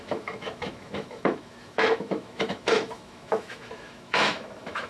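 Wooden boards and the green vise pieces being handled, set down and slid on a wooden dog-hole worktop. It is a run of light wooden knocks and clacks with some rubbing, the sharpest knocks about two, three and four and a half seconds in.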